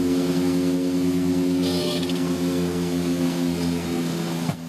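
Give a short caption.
Small turboprop airliner's engines and propellers heard from inside the cockpit on landing: a loud, steady drone of several tones that eases slightly lower in pitch.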